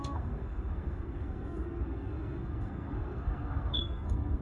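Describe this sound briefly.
RV auto-leveling system running as its jacks extend: a steady low motor drone.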